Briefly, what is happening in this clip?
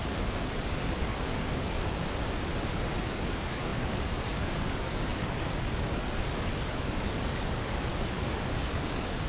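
Steady, loud static hiss across the whole range from low to high pitch, unchanging throughout, with no other sound.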